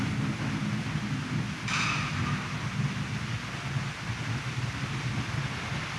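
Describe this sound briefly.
Low, steady background rumble of a large crowded church as the congregation gets to its feet.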